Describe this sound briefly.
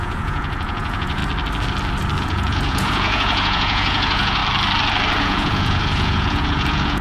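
Droning stage soundscape.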